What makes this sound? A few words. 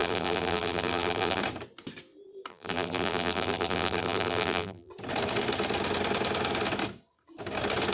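sewing machine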